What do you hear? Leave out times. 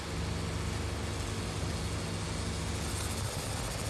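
Handheld laser cleaner stripping rust from a steel wheel rim: a steady hiss over a constant low machine hum.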